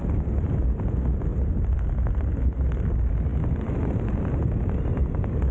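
Airflow buffeting the microphone of a camera flying under an open parachute canopy: a steady, heavy low rumble, with one short sharp crack near the end.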